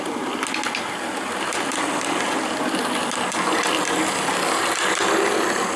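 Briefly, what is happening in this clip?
Model railway train running past close by: a motor and wheel rumble that grows as it approaches and fades as it moves away, with scattered sharp clicks of the wheels on the track.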